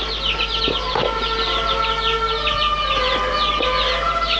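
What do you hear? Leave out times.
Many small birds chirping continuously in quick, short, falling peeps, with a few sharp knocks.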